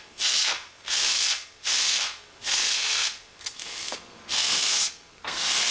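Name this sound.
compressed air can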